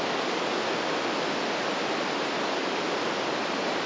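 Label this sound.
river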